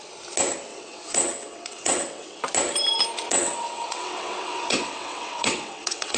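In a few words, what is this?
hammer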